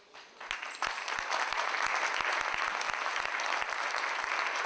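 Theatre audience applauding. The clapping starts about a second in and holds steady.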